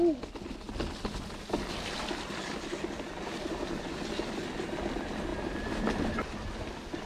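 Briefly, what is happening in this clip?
Wind rushing over the microphone with rumbling tyre noise while mountain-biking on a trail.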